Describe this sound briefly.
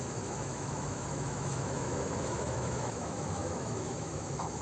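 Steady chirring of insects over a low hum.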